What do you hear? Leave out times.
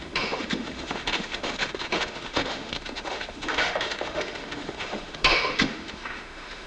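Scattered knocks, thuds and clinks of soldiers moving in with their kit, under indistinct men's voices.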